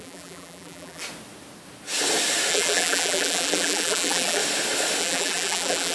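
A long draw on a Kaya PNG550 shisha: a steady hiss of air pulled through with water bubbling in the base, starting a little under two seconds in and stopping abruptly about four seconds later. Before it, two faint soft breaths.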